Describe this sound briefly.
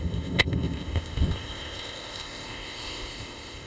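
Wind rumble on the microphone of a handlebar-mounted camera while riding a bicycle, with a few sharp knocks from the bike.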